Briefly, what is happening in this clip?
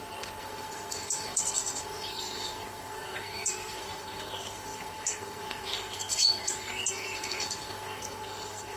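Birds chirping and calling off and on, with short high chirps and falling whistles.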